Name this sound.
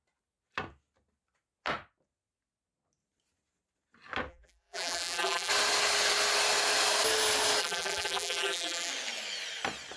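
belt sander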